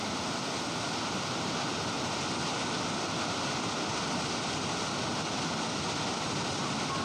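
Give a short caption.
Steady rushing and churning of a passenger boat's propeller wash and stern wake, mixed with wind on the microphone, over a low engine hum.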